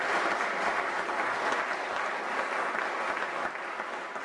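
Audience applauding: dense clapping that slowly thins and fades.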